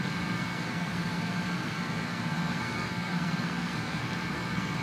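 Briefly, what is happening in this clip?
Steady room hum and hiss, unchanging, with a low hum and a few faint high whining tones over it.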